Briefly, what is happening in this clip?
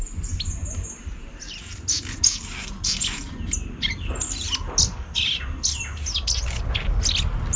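Birds chirping and calling in trees.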